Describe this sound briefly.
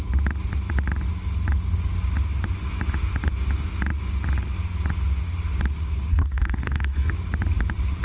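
Heavy wind rumble on the microphone and tyre noise from a Honda Civic Type R (EK9) driving down a concrete mountain road, steady and loud, with short bumps scattered through it.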